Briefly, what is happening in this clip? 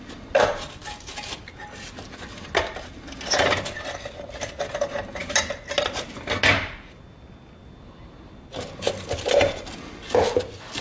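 Painted sheet-metal parts of a toy cement mixer being taken apart and handled: irregular clinks, taps and scrapes of thin metal and plastic pieces against each other and the bench.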